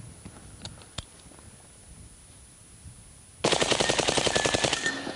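Suppressed full-auto AR-15 in 300 Blackout firing one continuous burst, a fast, even stream of shots lasting about a second and a half, starting nearly three and a half seconds in.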